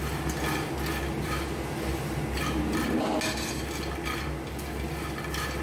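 Metal spatula stirring dry makhana (fox nuts) in a metal frying pan with no ghee or oil: repeated scraping and light clattering, the loudest stroke a little past two and a half seconds in.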